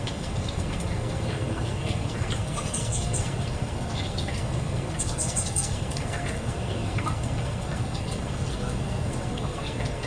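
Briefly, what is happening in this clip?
Water trickling and dripping from the spouts of a tiered copper leaf-dish fountain, with scattered light drip ticks over a steady low hum. Four short bursts of rapid, high ticking stand out.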